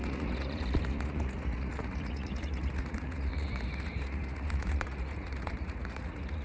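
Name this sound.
station ambience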